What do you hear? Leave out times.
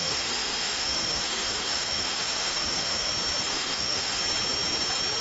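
Dremel 4300 rotary tool on a flex shaft, a Kutzall carbide burr grinding into wood: a steady high whine over a hiss, its pitch dipping briefly several times as the burr bites under load.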